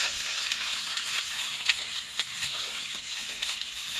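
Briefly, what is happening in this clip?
Food sizzling and crackling in a hot pan.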